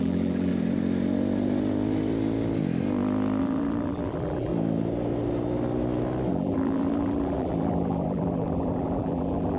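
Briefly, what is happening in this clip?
2019 KTM 450 four-stroke dirt bike engine running under way at a steady pace, its pitch dipping briefly and picking back up several times as the rider works the throttle and gears.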